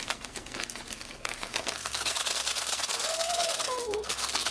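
Paper burger wrapper crinkling and rustling as hands unfold it, a dense crackle that gets louder and busier about two seconds in.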